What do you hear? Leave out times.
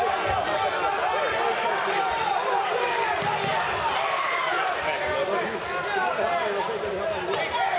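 Crowd of spectators chattering in a large hall, many voices overlapping into a steady babble.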